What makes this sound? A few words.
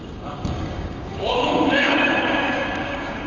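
voice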